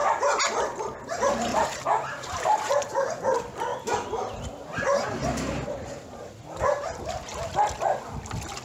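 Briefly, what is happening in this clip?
Many dogs barking at once.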